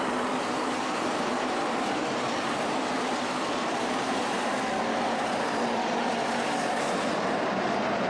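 Engines of several dirt-track stock cars running around the oval, heard from the grandstand as a loud, steady din with no single engine note standing out.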